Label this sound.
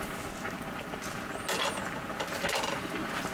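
knife chopping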